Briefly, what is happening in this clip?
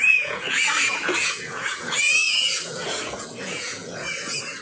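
Pigs squealing again and again, short rising-and-falling squeals from sows and piglets in their pen, hungry at feeding time.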